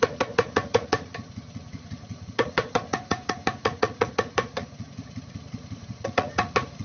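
Rapid, evenly spaced hammer blows on steel, about five a second, each with a short metallic ring, in loud spells with lighter strikes between. Under them runs a steady low motor hum. The steel being forged is a piece of 105 mm cannon barrel.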